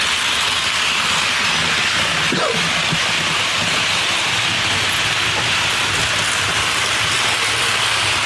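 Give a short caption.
HO-scale model train, a Piko Rh 1216 'Taurus' electric locomotive pulling Railjet coaches, rolling on the track: a steady rattling hiss of wheels on rails that swells a little as the train passes close.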